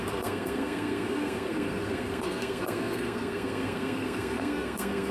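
Moluccan cockatoo chewing toy pieces, its beak giving a few short sharp crunches and clicks over a steady low hum.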